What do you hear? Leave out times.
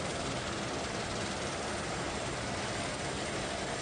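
EMD SD40JR Joule battery-electric switching locomotive moving slowly, making a steady mechanical hum with no diesel engine note.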